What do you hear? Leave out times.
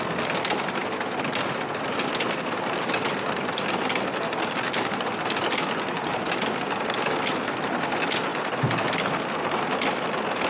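Overhead chain conveyor in a roof-tile factory running: trolley wheels roll along a curved steel rail with a steady mechanical rattle and irregular clicks and clanks.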